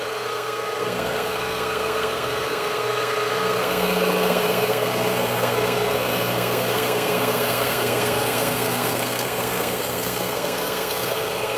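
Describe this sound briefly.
Milling machine starting abruptly and running with an end mill cutting an aluminum block: a steady whine under the dense noise of the cut.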